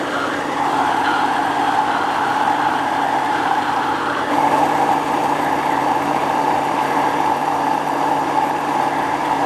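Electric blender motor running steadily at full speed, whirling a thick liquid mix of mango pulp, cream and condensed milk in its glass jug. The tone shifts slightly about four seconds in.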